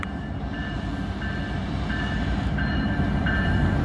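Approaching CN freight train with two diesel locomotives: a low rumble that slowly grows louder, over a bell ringing in a steady repeating pattern, about three rings every two seconds.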